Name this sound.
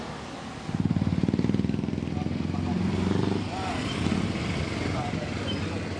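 motorcycle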